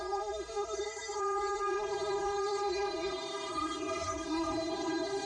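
Diesel locomotive's multi-chime air horn held in one long, steady chord while the train passes close by, over the low rumble of the train. It is the warning for the road crossing.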